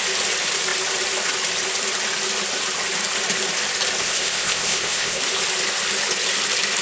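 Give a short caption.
Spring water pouring steadily from two pipe spouts and splashing into a shallow rocky pool: a continuous even rush.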